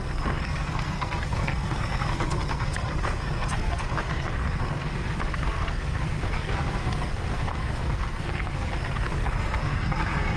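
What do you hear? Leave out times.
Wind buffeting the microphone of a camera on a moving e-mountain bike, a steady low rumble, with the tyres crunching and rattling over a loose gravel track.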